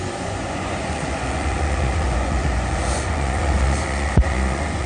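Low engine rumble and hum of the pirate-style sightseeing ship Victory as it approaches the pier, growing louder about one and a half seconds in. A single sharp knock comes about four seconds in.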